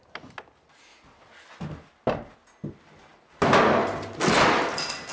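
Forcible-entry demonstration: a sharp strike about one and a half seconds in, then a loud crash of about two seconds as a door is forced through its wooden jamb, from a Halligan bar driven into the jamb and the wood splitting.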